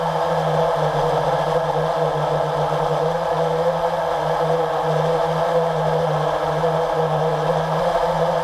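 Steady, unbroken drone of the motor and propellers of the radio-controlled aircraft carrying the camera, heard from on board.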